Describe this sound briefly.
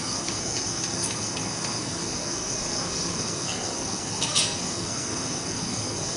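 Insect chorus: a steady, high-pitched, finely pulsing trill.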